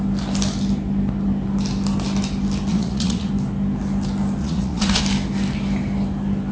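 Wax crayon rubbing on a thin paper sheet in short, scratchy strokes, the longest and loudest about five seconds in, over a steady low hum.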